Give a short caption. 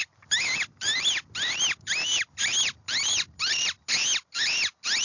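Predator squeaking to call a fox.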